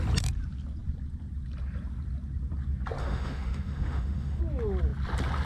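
Wind buffeting an action camera's microphone: a heavy, steady low rumble.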